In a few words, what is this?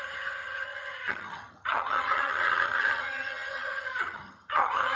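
dog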